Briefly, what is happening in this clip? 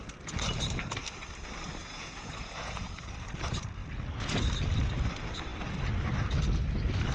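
Wind buffeting the microphone over a mountain bike's tyres rolling on grass and dirt, with a few sharp knocks and rattles from the bike over bumps.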